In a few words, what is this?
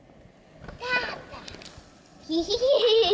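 child voice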